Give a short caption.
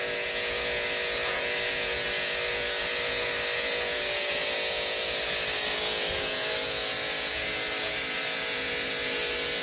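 Electric dog grooming clippers running steadily, a motor hum with a hiss above it, as the matted coat is shaved off.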